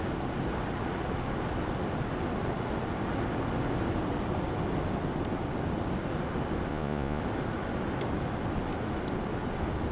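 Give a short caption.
Steady road noise from inside a moving car: tyre and engine rumble in the cabin, with a few faint ticks.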